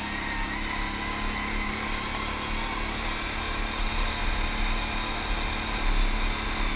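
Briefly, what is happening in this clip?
ATV engine running at a fairly steady pitch while riding, with heavy low rumble underneath.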